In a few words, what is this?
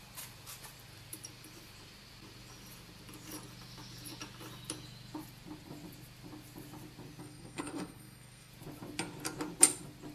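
drill press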